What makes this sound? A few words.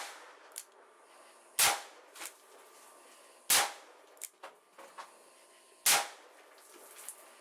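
revolver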